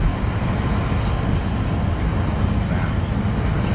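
Freight train of autorack cars rolling past, a steady low rumble heard from inside a car.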